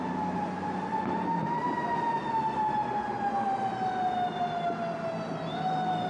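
Fire truck siren sounding one long wail that slowly falls in pitch, with a brief rise about one and a half seconds in.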